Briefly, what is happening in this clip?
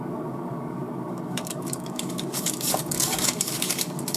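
Clear plastic food pack being handled and opened.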